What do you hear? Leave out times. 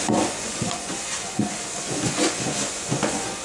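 Soft knocks and thumps of a small child's hands, knees and bare feet on wooden stair treads as she crawls up the stairs.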